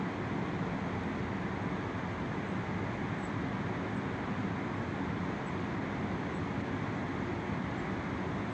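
Steady rush of river water churning over rapids, an even noise without breaks or swells.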